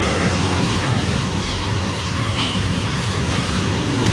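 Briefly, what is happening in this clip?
Road traffic passing close by: vehicles drive past one after another.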